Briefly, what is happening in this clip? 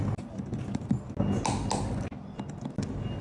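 Small precision torque screwdriver tightening tiny phone screws.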